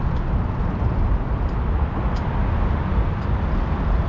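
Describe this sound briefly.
Tyres of a 2004 Cannondale F400 bicycle rolling along a path: a steady low rumble with faint scattered ticks and crunches.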